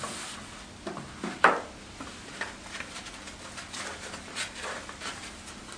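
Disinfectant wipe rubbing over a plastic tray, with soft rustling and light clicks as the tray is lifted and handled; one sharper knock about one and a half seconds in.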